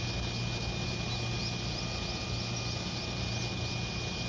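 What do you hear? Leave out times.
Electric commuter train standing at a platform with its doors open: a steady low hum from its onboard equipment.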